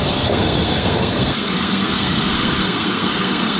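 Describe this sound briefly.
BR Standard Class 4 2-6-4 tank steam locomotive running along the line, with steam hiss and rail clatter.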